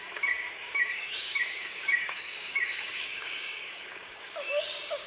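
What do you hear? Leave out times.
Birds and insects calling.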